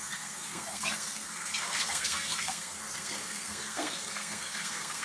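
Shower running steadily, water spraying into the tub with scattered splatters. A voice starts just before the end.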